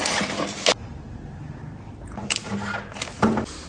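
A few sharp clicks with faint handling clatter between them, the loudest just under a second in.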